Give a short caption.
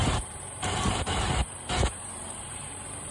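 Motorcycle engine running steadily while riding along.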